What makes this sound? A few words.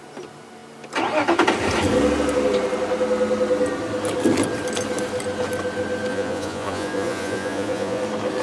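car engine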